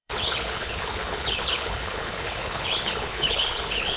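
Babbling forest stream with birds singing: a steady wash of running water, with short high chirps repeating every second or so. It starts after a brief silence.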